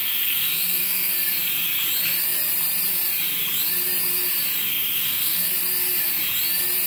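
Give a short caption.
Small electric toy RC helicopter's coaxial rotor motors whining steadily as it hovers.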